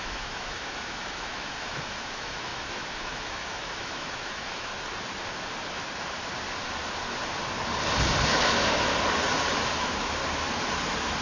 while windows are open, Maribor, Slovenia - night rain
August 2014